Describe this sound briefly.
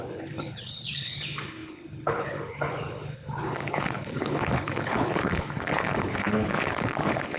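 Footsteps crunching on dry leaves and twigs of a woodland trail, with leaves and brush crackling as someone walks.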